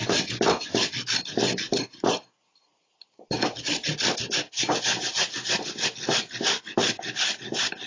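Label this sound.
potato grater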